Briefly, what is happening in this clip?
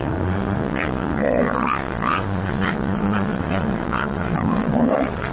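Two dogs, a soft-coated wheaten terrier and a small white dog, playing rough.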